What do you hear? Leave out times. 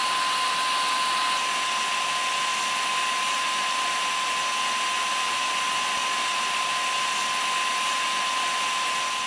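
Sandblasting gun in a blast cabinet spraying glass beads with compressed air at about 80 psi onto a Zippo lighter insert, stripping the plating to bare brass.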